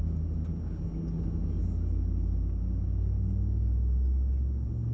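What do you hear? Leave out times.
Low steady rumble inside an Airbus A220-100 cabin as the aircraft moves off the gate.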